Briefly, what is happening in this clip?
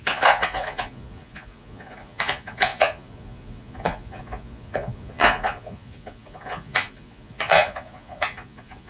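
Buttons on a talking alarm clock being pressed over and over in an irregular run of clicks while it is being set.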